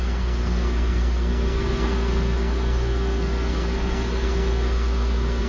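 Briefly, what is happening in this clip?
Cruise ship engine-room machinery running: a loud, steady low rumble with several steady whining tones.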